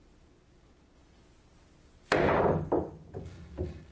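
Pool massé shot: the cue is struck steeply down on the cue ball with one sharp, loud knock about two and a third seconds in. A few lighter knocks follow as the ball runs off the rails.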